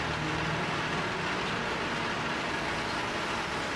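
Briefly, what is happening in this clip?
Metal lathe running steadily, a dense mechanical noise.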